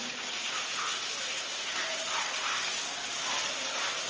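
Water running steadily from a wall tap into a bucket on a tiled floor.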